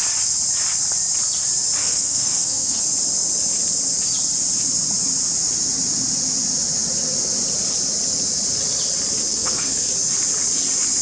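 A steady, high-pitched insect chorus drones throughout. A few faint clicks and rustles come in the first couple of seconds.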